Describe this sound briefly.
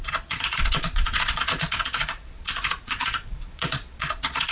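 Typing on a SteelSeries Apex 7 TKL mechanical keyboard with red linear switches: rapid runs of keystroke clicks in bursts, broken by short pauses.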